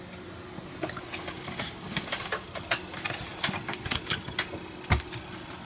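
Scattered light clicks, taps and rustles of a framed picture being fetched and handed over, with a sharper knock shortly before the end, over a faint steady hum.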